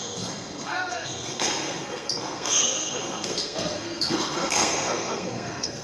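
Squash rally: the ball hit sharply off rackets and the walls several times, the loudest hits about two and a half and four and a half seconds in, with short high squeaks of court shoes on the wooden floor between them.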